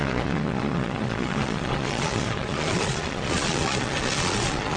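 Water and foam from an automatic car wash spraying against the car, heard from inside the cabin as a steady rushing hiss. From about two seconds in it pulses in quick sweeps, two or three a second.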